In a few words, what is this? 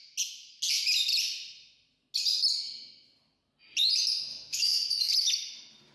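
lovebird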